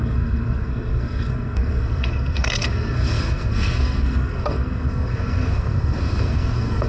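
Small metallic clinks and taps as bolts and a new water pump are handled and fitted against the mini excavator's engine: a quick cluster of clinks about two and a half seconds in and a single sharp click about four and a half seconds in, over a steady low rumble.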